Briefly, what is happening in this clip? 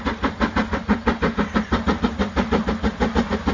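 Steam locomotive hauling a passenger train.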